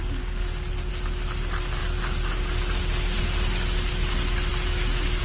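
N-gauge model freight train rolling past on the track: a hissing rattle of the wagons' small wheels on the rails that grows louder as the wagons pass and eases near the end, over a steady hum.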